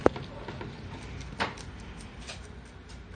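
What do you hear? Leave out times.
Pet rabbits chewing and crunching cabbage leaves, with many quick crisp clicks of nibbling and leaf rustle.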